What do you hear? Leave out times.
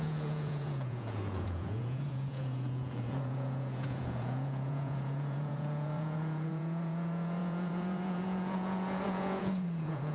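Sports car engine heard from inside the cabin while lapping a race track: a steady drone under load that slowly climbs in pitch.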